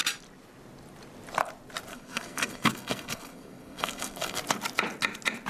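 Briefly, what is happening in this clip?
A table knife clicking and scraping against a glass baking dish while a roast chicken is carved and pulled apart by hand to serve. The sound is light, scattered clicks and scrapes.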